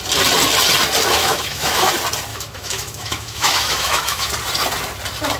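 Tissue paper rustling and crinkling as it is pulled out of a paper gift bag, in irregular crackly spells with a sharper crackle near the middle.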